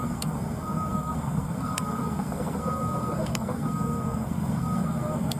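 Back-up alarm of heavy construction machinery beeping about once a second, each beep about half a second long, over the steady low rumble of diesel engines. A few sharp clicks come at irregular intervals.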